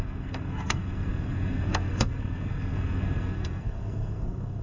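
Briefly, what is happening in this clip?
A 4WD's engine running steadily at low revs.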